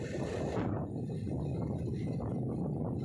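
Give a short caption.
Steady rush of wind over the microphone, with road noise, from a motorcycle riding along a road.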